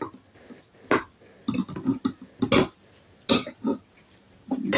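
Metal fork and spoon clinking against a ceramic bowl of noodles while eating: about four sharp clinks, roughly a second apart, with fainter scrapes and taps between them.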